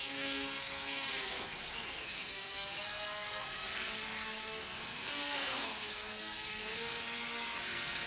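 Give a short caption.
Small electric motor and propeller of an indoor RC foam plane whining, the high pitch wavering up and down with the throttle.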